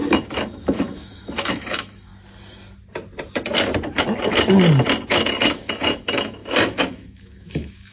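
Irregular clicks, taps and scraping of a screwdriver and hands working the plastic casing of an HP Ink Tank printer as its screws are undone.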